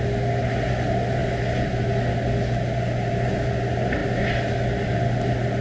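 A steady low mechanical hum, even throughout, with no other sound standing out.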